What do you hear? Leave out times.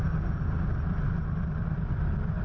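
Helicopter in flight: steady rotor and turbine drone mixed with wind rushing over a camera mounted on the outside of the nose.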